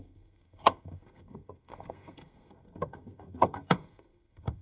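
Screwdriver and hands working on a fridge's plastic inner evaporator cover: a series of short plastic clicks and knocks at uneven intervals as the cover screws are refitted, the sharpest a little under a second in.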